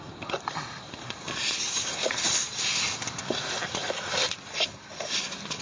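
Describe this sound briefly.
Sand and plastic sandbox toys scraping and knocking.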